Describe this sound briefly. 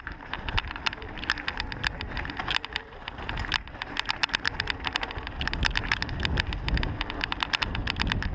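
Mountain bike riding fast over a rough dirt and gravel trail: tyres running on the ground with dense, continuous rattling and knocking from the bike over stones and roots.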